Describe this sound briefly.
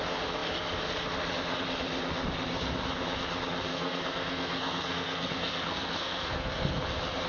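Navy H-60 Seahawk helicopter hovering close by: steady loud rotor and twin turbine engine noise, with a constant low hum underneath.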